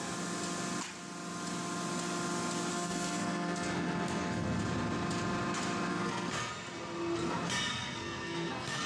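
Hydraulic double-acting forging hammer striking a few sharp blows: one about a second in, then a cluster near the end. Between the blows there is a steady machinery hum.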